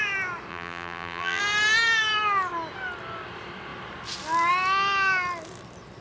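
Stray cats yowling at each other in a standoff: long drawn-out calls that rise and then fall in pitch, one trailing off at the start, then two more of about a second and a half each.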